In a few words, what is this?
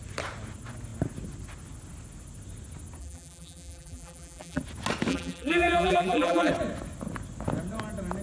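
cricket bat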